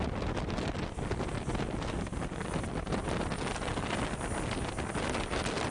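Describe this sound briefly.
Passenger train running along the line, a loud, steady rush of rolling noise, with wind buffeting the microphone in frequent crackles.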